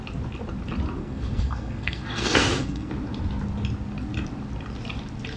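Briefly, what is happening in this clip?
Close-up wet chewing and sucking sounds of eating tender braised pork knuckle.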